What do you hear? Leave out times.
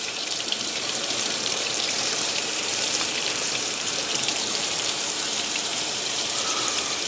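Kitchen tap running steadily into a stainless-steel sink, the stream splashing over hands and a soaked circuit board as the transfer paper is rubbed off.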